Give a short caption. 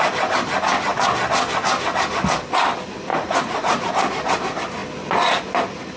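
Chef's knife finely shredding cabbage on a plastic cutting board: rapid, even strokes of the blade slicing through the leaves and tapping the board.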